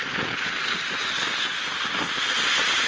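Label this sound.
firework fountain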